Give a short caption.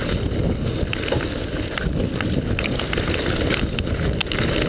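Mountain bike descending a dirt trail at speed: a constant low rumble of wind on the microphone and tyres on dirt, with frequent short rattles and knocks from the bike jolting over the rough ground.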